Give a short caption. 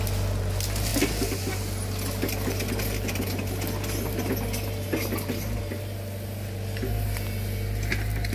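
Komatsu PC75 excavator's diesel engine running steadily while its bucket breaks and crushes branches and brush, giving many sharp cracks and snaps of splintering wood.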